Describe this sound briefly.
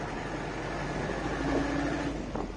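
Safari jeep driving along a forest track.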